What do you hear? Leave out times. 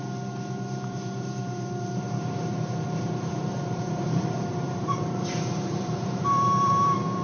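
Car wash machinery running.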